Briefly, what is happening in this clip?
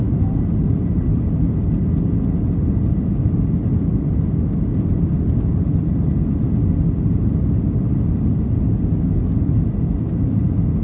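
Cabin noise inside a Boeing 737-800 taxiing: its CFM56-7B engines at low, steady taxi thrust, heard as an even deep rumble with a faint high steady whine over it.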